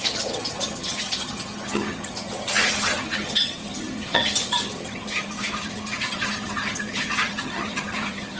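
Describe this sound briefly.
Kitchen tap running into a sink while dishes and cutlery clink against each other, as when washing up by hand.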